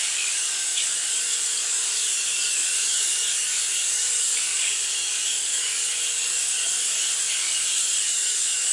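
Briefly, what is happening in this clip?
Small radio-controlled toy helicopter in flight, its electric motors and rotor blades making a steady high-pitched whir.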